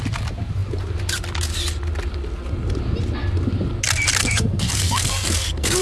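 Steady low rumble of wind and handling on a phone's microphone, with faint children's voices calling now and then and a few brief clicks or rustles.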